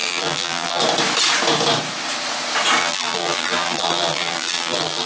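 Metal wok ladle clanking and scraping against a wok while fried rice is stirred and tossed over the flame, in uneven strokes about two or three a second, over a steady hiss.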